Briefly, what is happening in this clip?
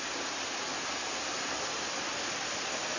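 Water rushing steadily through a concrete sluice gate, a continuous even roar of churning water.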